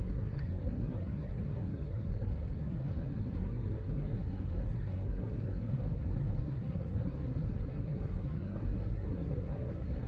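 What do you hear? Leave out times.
Airbus A319 jet engines and airflow heard inside the cabin during the climb after takeoff: a steady deep rumble and rushing hiss, with a faint steady hum over it.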